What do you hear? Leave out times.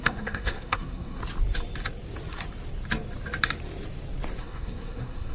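Irregular metal clicks and light scrapes of combination pliers gripping and turning the nut on a ceiling fan's downrod bolt as it is tightened.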